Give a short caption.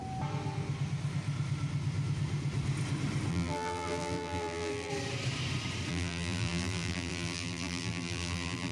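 A level-crossing warning signal sounds four short, evenly spaced tones.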